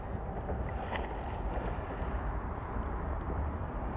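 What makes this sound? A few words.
wind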